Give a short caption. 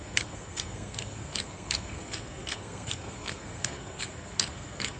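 Small hand spice grinder being twisted.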